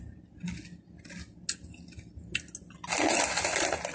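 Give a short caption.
Crunchy snack chips being chewed, along with the crinkle of a foil snack bag being handled.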